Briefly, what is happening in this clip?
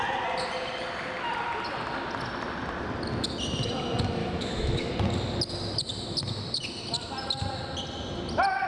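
Basketball game sounds on a hardwood gym court: the ball bouncing as it is dribbled, many short sharp knocks, with sneakers squeaking on the floor and players' voices calling out.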